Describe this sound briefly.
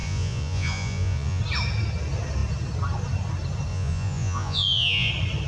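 A few short, high calls that fall in pitch.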